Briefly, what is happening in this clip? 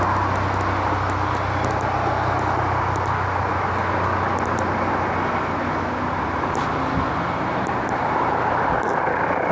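Police helicopter circling overhead.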